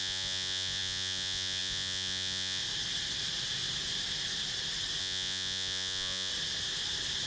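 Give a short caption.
Steady insect chorus: a continuous high-pitched shrill drone from many insects in the trees.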